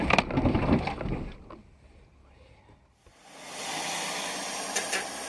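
A car running off the road into brush and a wooden fence: heavy rumbling with sharp knocks, dying away about one and a half seconds in. After a short quiet gap, a steady hiss of road noise in a moving car.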